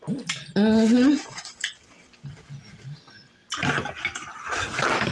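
Wet mouth sounds of eating chitterlings by hand: scattered smacks and clicks, with a short rising hum from the eater's voice about half a second in. A longer stretch of noisy crackle and rustle comes in the second half.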